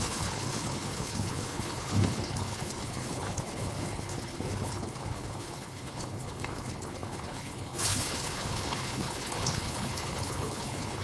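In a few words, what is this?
deep frying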